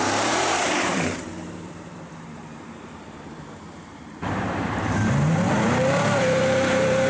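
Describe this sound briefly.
American muscle-car engines revving hard during burnouts, one car after another, held at high revs for long stretches while the rear tyres spin.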